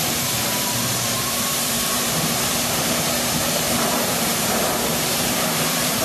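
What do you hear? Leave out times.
High-pressure spray wand at a self-serve car wash jetting water onto a motorcycle: a steady, loud hiss of spray with a steady low hum underneath.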